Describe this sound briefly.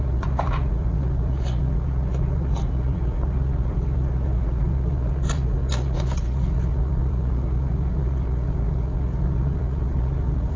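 A steady low rumble and hum, with a few faint, scattered scrapes and ticks of a metal palette knife spreading texture paste on a canvas.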